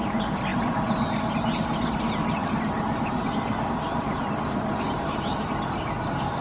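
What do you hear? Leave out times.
Distant twin Alco diesel locomotives running steadily while hauling a passenger train.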